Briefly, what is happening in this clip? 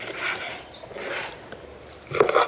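Large kitchen knife cutting through lamb kidneys.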